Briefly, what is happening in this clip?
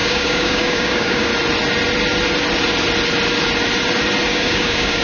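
Gas burner's combustion-air blower running steadily with a constant hum and whine, while the air-damper servo motor drives to the high-fire position for the prepurge at burner start-up.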